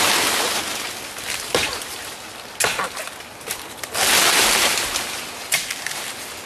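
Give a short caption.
Machete chopping into a fibre-covered trunk.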